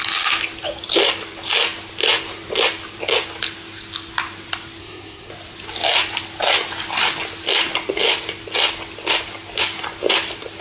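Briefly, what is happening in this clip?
A person biting into and chewing a fresh, crisp chili pepper pod.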